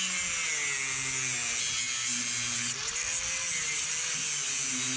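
Mains-powered angle grinder with a cutting disc cutting through a 7 mm steel chain: a loud, continuous high grinding hiss over the motor's note, which wavers in pitch as the disc bites under load.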